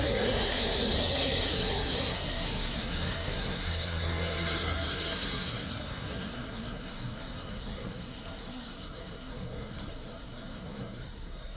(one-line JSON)
{"title": "Guangfu Rd., Yuli Township - small Town", "date": "2014-10-08 18:14:00", "description": "small Town, Traffic Sound, Next to the Agricultural land", "latitude": "23.33", "longitude": "121.31", "altitude": "137", "timezone": "Asia/Taipei"}